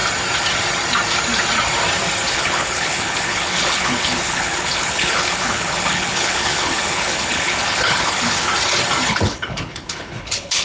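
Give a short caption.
Kitchen tap running into a sink while skewers are washed under it.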